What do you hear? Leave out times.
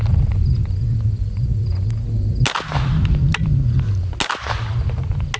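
A Smith & Wesson M&P 15-22 pistol in .22 LR being fired.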